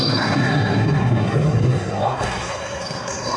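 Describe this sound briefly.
Box lacrosse play in an echoing arena: shoes squeaking in short high chirps on the floor and a few sharp knocks of ball and sticks, under players' and spectators' shouting voices.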